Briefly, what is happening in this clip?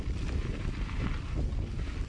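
Heavy wind rumble on the microphone of a mountain bike moving along dry dirt singletrack, with a hiss of tyres on dirt that swells at times and scattered clicks and rattles from the bike over bumps.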